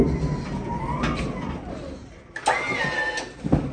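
A siren wails slowly up and down over a low engine rumble, which fades about two and a half seconds in. Then comes a sharp click with a briefly held higher tone, and another click about a second later.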